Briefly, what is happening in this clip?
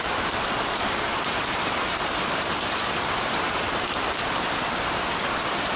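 Steady rain falling, a continuous even hiss with many small, sharp drop ticks scattered through it.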